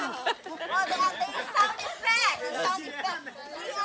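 A group of young people chattering and calling out over one another, many voices overlapping and no single speaker clear.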